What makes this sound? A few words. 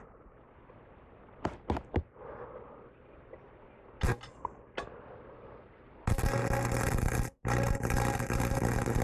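welder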